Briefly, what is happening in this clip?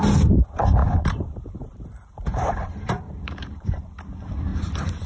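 Footsteps on an asphalt road edge, with the rustle of a hoodie and a mailed parcel being handled.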